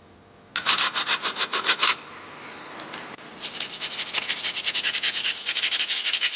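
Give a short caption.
Quick, rhythmic scraping strokes on the wet, grooved grinding face of a stone millstone as it is worked and scrubbed clean.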